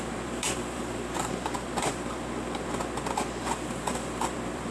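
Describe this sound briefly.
Utility knife shaving and scraping a small wooden block.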